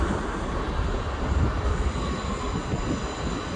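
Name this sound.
train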